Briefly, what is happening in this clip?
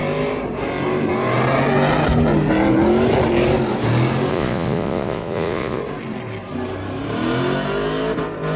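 Pickup truck engines revving and driving, the engine note rising and falling several times.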